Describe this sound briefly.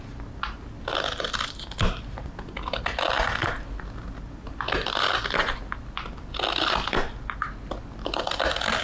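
Hook knife scooping out the bowl of a wooden spoon.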